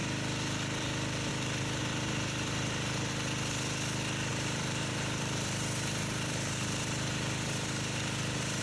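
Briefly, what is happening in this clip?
Pressure washer running steadily with a continuous drone, its high-pressure spray rinsing snow foam off a car's paint and wheel.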